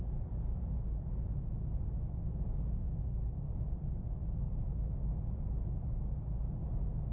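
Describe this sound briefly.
Scania P410 car carrier truck running, a steady low rumble of engine and drivetrain heard from inside the cab.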